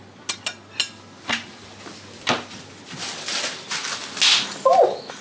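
Crockery and cutlery clinking as a dishwasher rack is loaded: a few sharp separate clinks, then a longer rattling clatter about three seconds in.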